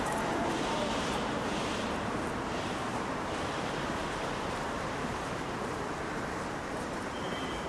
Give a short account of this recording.
Fullmoon on Istanbul, passing through a small quiet street, the sounds remain mainly behind the walls.